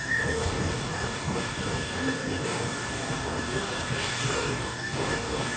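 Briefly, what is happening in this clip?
Build-A-Bear stuffing machine's blower running, a steady high whine over rushing air as stuffing is blown through the metal fill tube into a plush toy.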